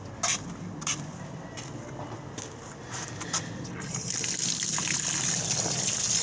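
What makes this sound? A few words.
water splash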